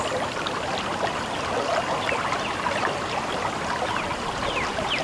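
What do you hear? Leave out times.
Ebro river water running and trickling along the bank, a steady hiss with a few brief high chirps over it.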